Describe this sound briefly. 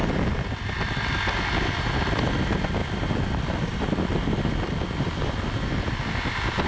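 Yamaha Zuma 125 scooter's single-cylinder four-stroke engine running steadily while riding along a road, with wind rushing over the camera's microphone.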